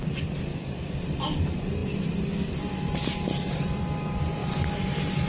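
Steady high-pitched trilling of insects, with a few faint clicks. A faint steady tone comes in about halfway through.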